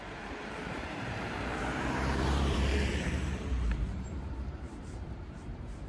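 A car passing close by on the street: its engine and tyre noise swell to a peak about two and a half seconds in and then fade, over a steady hum of traffic.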